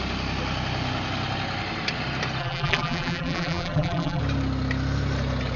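Farm tractor's diesel engine running steadily while working a front-mounted Bull loader. About three and a half seconds in, the engine gets louder and fuller, and a few faint clicks sound over it.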